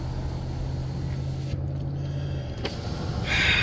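Pickup truck cruising at highway speed, heard from inside the cab: a steady low rumble of engine and road noise.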